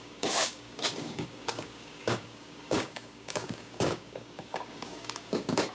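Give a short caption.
Clip-lid plastic food container being handled and unclipped: a string of sharp plastic clicks and snaps.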